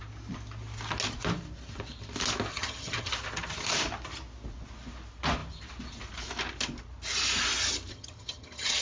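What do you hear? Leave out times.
A knife blade slicing through a sheet of paper in several separate hissing passes, testing the sharpness of a freshly stropped edge. Sharp clicks and knocks of handling come first.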